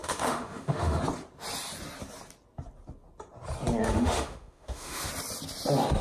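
Hands rubbing and sliding over a cardboard shipping box as it is turned and handled, in several bursts with short pauses between.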